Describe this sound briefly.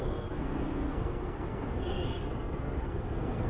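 Motorcycle riding through heavy city traffic: a steady rumble of engine and wind noise.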